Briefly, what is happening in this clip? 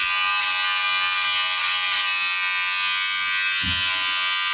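Cordless electric hair clippers running with a steady buzz as they are passed through a man's hair.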